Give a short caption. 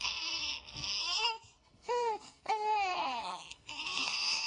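Newborn baby crying.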